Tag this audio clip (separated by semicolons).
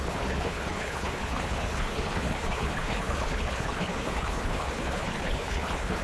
brook; creek; flowing; river; small; stream; water